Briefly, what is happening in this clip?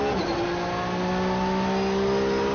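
Porsche Sprint Challenge race car's flat-six engine heard from inside the cockpit at speed.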